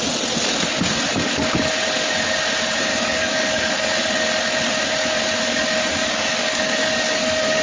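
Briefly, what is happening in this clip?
Metal lathe running steadily with a constant machine hum and whine while machining an air breaker hammer piston.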